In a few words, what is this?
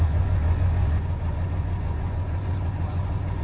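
boat engine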